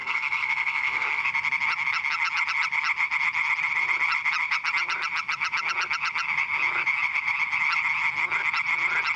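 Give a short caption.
Male European tree frog (Hyla arborea) calling with its vocal sac inflated: a loud, fast, unbroken run of pulsed notes.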